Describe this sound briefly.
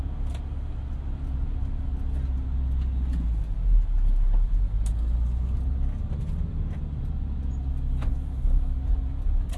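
VW T3 van driving, heard from the driver's seat: a steady low engine rumble with road noise, the engine note shifting several times as speed changes.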